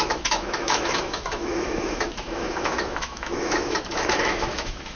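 Kitchen tongs clicking and scraping against a stainless steel stockpot while gripping wet wool yarn in the dye bath, in irregular clicks and scrapes.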